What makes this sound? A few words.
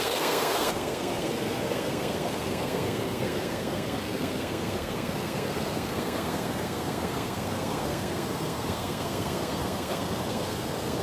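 creek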